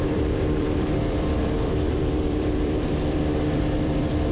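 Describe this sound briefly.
Boat motor running steadily under way, with water and wind noise.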